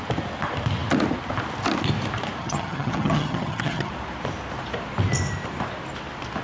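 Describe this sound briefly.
Basketballs bouncing on the court as players dribble through a drill, a run of irregular sharp thuds.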